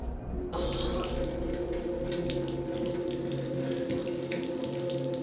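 Water running from a bath tap into a tub, starting abruptly about half a second in and flowing steadily, with a steady hum beneath it.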